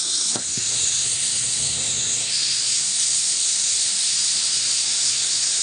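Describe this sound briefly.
Torrent of muddy floodwater rushing, heard as a steady, loud hiss.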